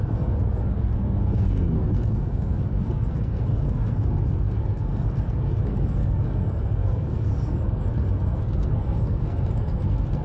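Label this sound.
car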